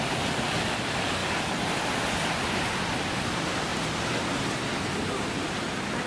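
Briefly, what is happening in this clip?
Steady hiss of rain falling on a wet city street.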